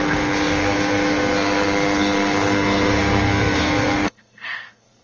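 Steady electrical buzzing hum, several held tones over a dense hiss, that cuts off abruptly about four seconds in.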